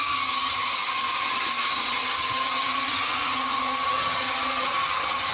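Homebuilt quadrotor's brushless motors and three-bladed propellers whining steadily as it hovers, the pitch dropping a little just after the start.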